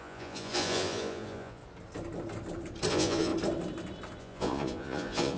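Metallic clattering and rattling in an old cage lift with a collapsible grille gate. There is a short rush of sound about half a second in, then rattling over a faint hum, and a run of quick clicks near the end.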